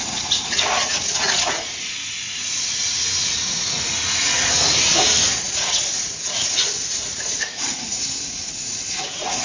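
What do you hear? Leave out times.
Compressed-air blow gun hissing, with a few short breaks, as it blows dust and rust debris out of the open cylinders of a seized 4G63 engine block. This clears the cylinders before they are soaked with penetrating oil to free the stuck pistons.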